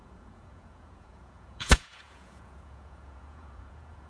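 A single sharp crack from a shot of a .30-calibre Rapid Air Weapons air rifle, with a smaller click just before it and a short hiss trailing after. Wind rumbles on the microphone throughout.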